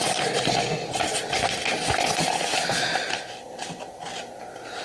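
Sheet of paper being handled and folded back into a paper popper to reload it: soft rustles, crinkles and light taps, quieter after about three seconds.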